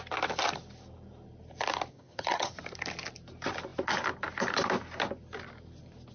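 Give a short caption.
Hard plastic gun case being opened and a shotgun handled in it: a series of sharp plastic clicks and knocks as the latches are snapped open and the lid and parts are moved, with stretches of rustling and crinkling.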